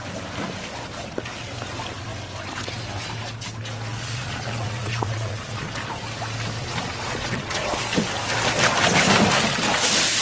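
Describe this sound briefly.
Garden hose water splashing into a plastic kiddie pool while a black Labrador snaps and paddles at the stream.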